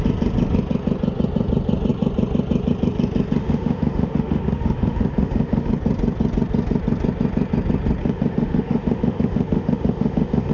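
Fishing boat's engine idling with an even, rapid pulse.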